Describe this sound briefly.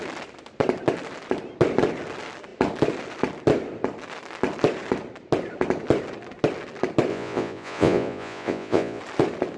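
Evolution Fireworks 'Snowstorm' fireworks cake firing a continuous volley of shots.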